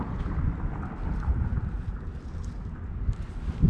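Wind buffeting the microphone, a steady low rumble, with a few faint clicks.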